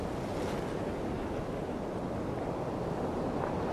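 Ocean surf washing through shallow foam: a steady rushing hiss of broken water.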